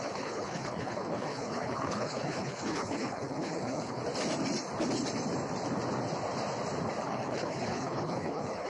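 Loud, steady rushing and rattling of a passenger train running at speed, with another train passing close alongside.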